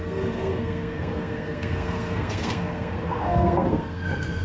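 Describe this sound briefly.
Meitetsu 4000 series electric train.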